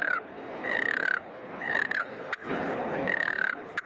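Scratch box turkey call worked as a purr: about four short, raspy rolling notes, each around half a second long, with rough scraping between them, imitating a turkey's purr.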